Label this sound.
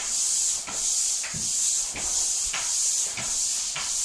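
pole sander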